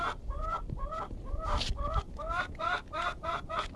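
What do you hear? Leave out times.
Village chicken cackling.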